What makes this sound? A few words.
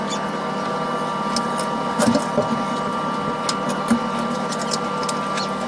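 hand handling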